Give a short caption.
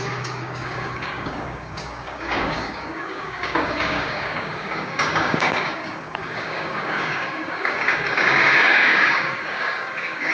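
Caterwil GTS3 tracked stair-climbing wheelchair going down a flight of stairs, with irregular clunks and knocks as it comes down.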